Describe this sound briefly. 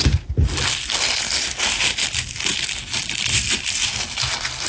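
Crinkly wrapping being rustled and crumpled by hand while jewelry pieces are unwrapped, in irregular crackles.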